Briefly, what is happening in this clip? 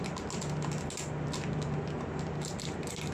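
Plastic and paper packaging being handled: scattered soft clicks and rustles in clusters as a hard plastic tray is lifted out of foam and a paper card is pulled out.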